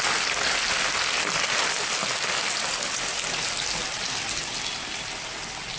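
Marinated chicken pieces deep-frying in hot oil in an iron kadai: a steady crackling sizzle of bubbling oil that grows gradually quieter.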